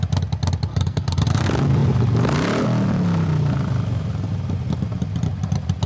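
Harley-Davidson Sportster's V-twin engine running loudly just after start-up and being revved, with one bigger rev rising and falling about two and a half seconds in.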